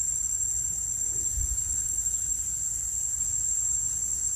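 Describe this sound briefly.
Steady, high-pitched drone of an insect chorus in dry forest.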